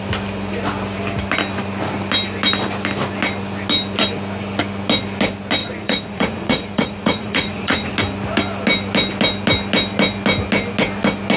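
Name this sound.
hammer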